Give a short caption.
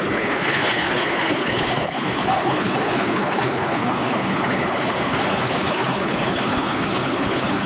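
An R142 New York City subway train running into an underground station along the platform. It makes a loud, steady rumble of wheels on rails, with thin high squeals from the wheels and brakes as it pulls in.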